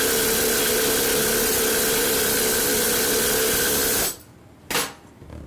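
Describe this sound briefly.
Electric welding arc on thick steel plate.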